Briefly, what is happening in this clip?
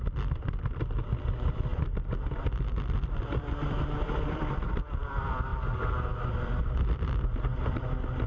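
Onboard sound of a Club100 racing kart's two-stroke engine at race speed, its pitch rising and falling again and again as it accelerates out of corners and drops back for braking.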